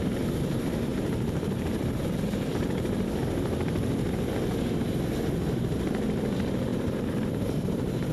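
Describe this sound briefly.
CH-46 Sea Knight tandem-rotor helicopter running on the ground with its rotors turning: a loud, even rotor and turbine noise with no change in pitch.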